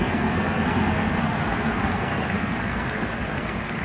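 Large football stadium crowd cheering: tens of thousands of fans making one loud, continuous wash of voices.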